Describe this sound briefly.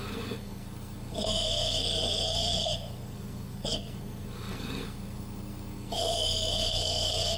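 A karateka breathing forcefully through the throat, ibuki-style, while performing the Kyokushin kata Tensho.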